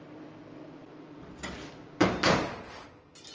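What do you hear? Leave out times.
Cut steel plates clinking and clattering against each other and a steel workbench as they are handled: a few light clinks early.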